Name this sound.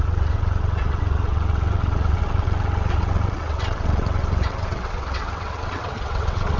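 engine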